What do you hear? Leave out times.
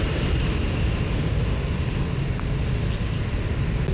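Distant road traffic: a steady low rumble of outdoor city ambience.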